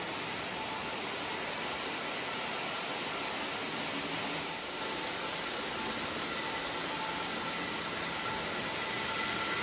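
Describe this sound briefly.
Lionel O-gauge model trains running on three-rail tubular steel track.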